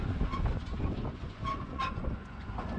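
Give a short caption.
Fishing boat's engine and net-hauling roller running: a steady low rumble with scattered clanks and short squeaky notes.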